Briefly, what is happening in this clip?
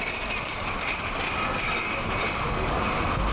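Steady outdoor street noise, a continuous low rumble with hiss.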